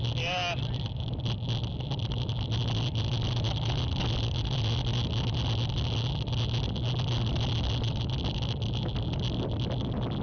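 Steady, loud rush of wind on a bike-mounted camera's microphone, mixed with road noise from the bicycle rolling at speed on wet asphalt. A brief rising squeal comes about half a second in.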